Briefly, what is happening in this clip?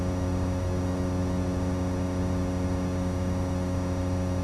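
Steady electrical hum made of several low tones stacked together, unchanging throughout. It is the kind of buzz an analog FPV goggle recording carries on its audio track.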